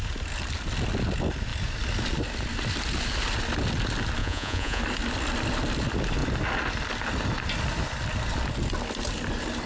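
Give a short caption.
Wind buffeting the microphone of a camera riding along on a bicycle, a continuous low rumble, with scattered rattles and knocks from the bike going over a rough surface.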